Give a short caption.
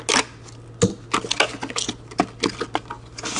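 Cardboard trading-card box being slit open with a small metal tool and pulled open by hand: irregular sharp clicks and crackles.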